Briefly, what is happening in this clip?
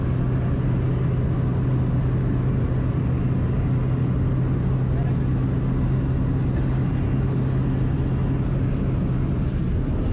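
Small skydiving plane's engine and propeller droning steadily at one low pitch, heard inside the cabin with wind rushing in through the open jump door.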